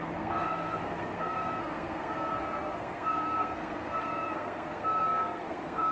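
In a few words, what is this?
reversing alarm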